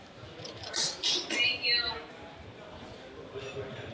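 Three sharp camera-shutter clicks about a quarter second apart, over faint voices in the room.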